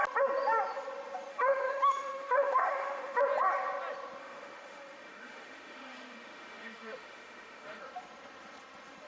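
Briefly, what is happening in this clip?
A chorus of many sled dogs barking, yipping and howling in excitement. It starts abruptly and runs dense and loud.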